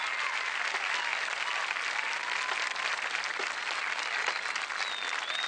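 Large crowd applauding steadily, with scattered cheers and whistles.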